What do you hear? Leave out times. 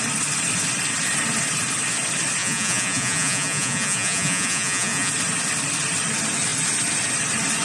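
GT2-5 wire straightening and cutting machine running steadily, a continuous mechanical drone with a high hiss on top, as wire feeds through its rollers.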